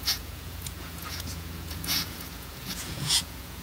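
A pen writing on a paper sticky note, faint over near silence: a few short scratches, the clearest about a third of a second in, around two seconds and just past three seconds.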